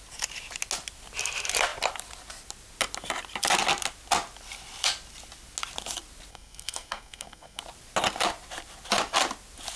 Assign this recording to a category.
Sound effects > Objects / House appliances